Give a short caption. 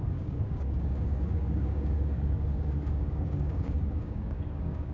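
Steady low engine and road rumble of a moving bus heard from inside the passenger cabin, with a few light rattles.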